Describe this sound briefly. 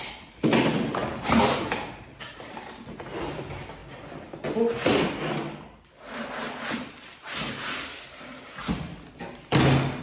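A cardboard laptop box being cut open and handled: scraping, rustling and knocks of cardboard and foam packing.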